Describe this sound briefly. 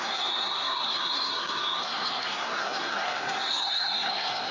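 A basketball dribbled and players' shoes on a tiled sport court, echoing in a large hall full of people.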